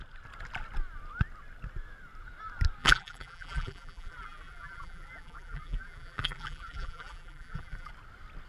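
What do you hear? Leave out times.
Small sea waves sloshing and splashing against a camera held at the water's surface: a steady muffled wash broken by frequent sharp splashes and knocks on the camera.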